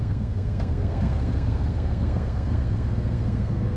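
Harley-Davidson Heritage Softail Classic's V-twin engine running steadily under way at cruising speed, with wind and road noise rushing over it.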